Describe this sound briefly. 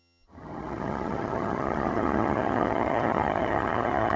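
Boeing 737-200's Pratt & Whitney JT8D turbofans on landing.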